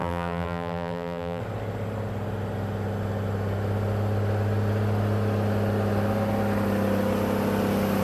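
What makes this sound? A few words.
motor grader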